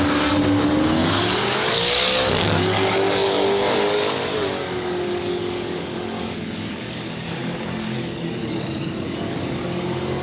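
A car engine accelerating: its pitch rises for about three seconds, drops, then holds steady while the sound slowly fades.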